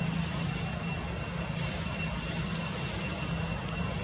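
Steady outdoor background noise: a continuous low drone like a distant engine, under a thin, high, unbroken whine.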